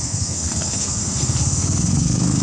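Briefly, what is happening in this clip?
Outdoor forest ambience.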